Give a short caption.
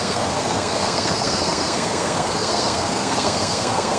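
Steady rush of a gently falling waterfall and its clear stream. A high trilling comes and goes in short spells above the water.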